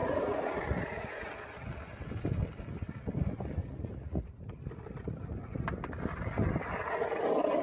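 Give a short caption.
Dog chewing a squeaky toy ball, making three runs of quick, high squeaks with short silences between them.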